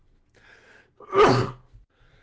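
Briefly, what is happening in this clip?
A man coughing hard in a regular series.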